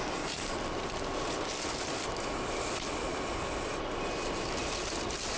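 Common European adder (Vipera berus) hissing in three short bursts, with two sharp clicks of a stick among dry twigs.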